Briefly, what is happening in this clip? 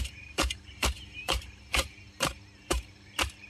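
Chopping.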